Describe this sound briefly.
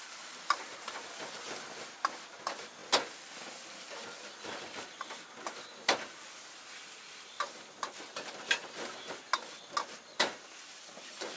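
Egg fried rice with vegetables sizzling in a wok over a high gas flame, with a steel ladle repeatedly clanking and scraping against the wok as the rice is stirred and tossed.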